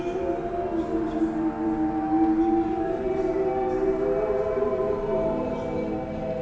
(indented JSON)
{
  "title": "Hof van Busleyden, Mechelen, België - Hof van Busleyden",
  "date": "2019-02-02 15:38:00",
  "description": "[Zoom H4n Pro] Entry hall of the permanent collection in Hof van Busleyden museum.",
  "latitude": "51.03",
  "longitude": "4.48",
  "altitude": "6",
  "timezone": "Europe/Brussels"
}